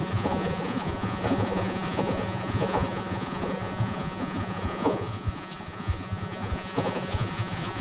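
Sliced onions sizzling as they fry in hot ghee in an aluminium karahi, being browned. A wooden spoon stirs them, with a faint scrape or knock against the pan every second or two.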